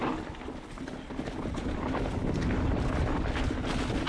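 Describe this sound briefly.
Wind buffeting the microphone over the rumble of mountain-bike tyres on a dry dirt trail at speed, with frequent knocks and rattles from the bike over rough ground.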